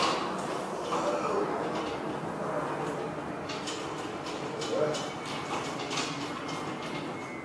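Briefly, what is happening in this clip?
Steel scaffolding creaking, rattling and knocking as a person climbs up its frame and stands on the platform, with several sharper clanks spread through.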